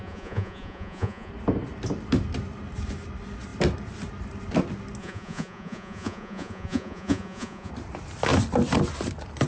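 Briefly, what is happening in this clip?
Scattered light taps and soft knocks as bread dough is stretched and handled by hand and set down.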